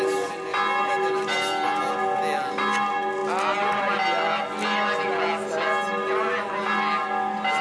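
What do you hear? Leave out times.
Church bells ringing continuously: many overlapping strikes whose tones hang on and blend into a steady ringing hum.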